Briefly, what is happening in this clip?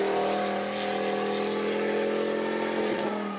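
Ford Focus ST hill-climb car's turbocharged five-cylinder engine revving hard up through the gears and easing off into hairpins, its pitch repeatedly climbing and dropping.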